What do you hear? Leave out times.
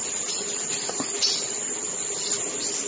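Insect and bird ambience.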